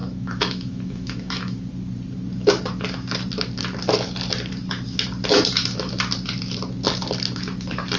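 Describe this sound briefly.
A bar of Moisture Blast soap being worked between wet hands into thick foam: irregular wet squishing and crackling of lather.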